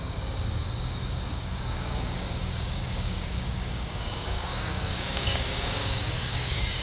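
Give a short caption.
WLtoys Q333 'Future 1' toy quadcopter flying.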